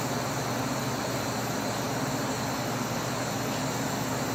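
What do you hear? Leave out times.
Handheld butane torch hissing steadily, its flame held on the cut end of a glass tube to flame polish the edge, over a faint low hum.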